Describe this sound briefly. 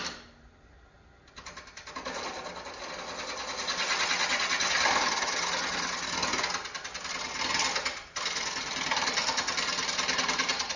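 Gouge cutting a Nargusta wood scoop blank mounted off-centre on a spinning wood lathe: an interrupted cut, with a fast, steady rattling chatter as the edge meets the off-centre wood.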